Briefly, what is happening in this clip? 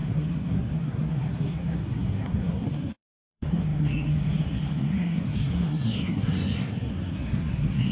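Outdoor ambience.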